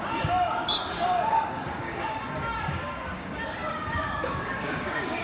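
Crowd chatter and shouting from many spectators and coaches in a large gymnasium, echoing. It is broken by a few dull thuds and a short high whistle-like tone about a second in.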